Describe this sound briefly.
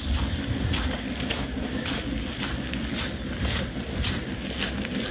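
Wind rumbling on a phone's microphone.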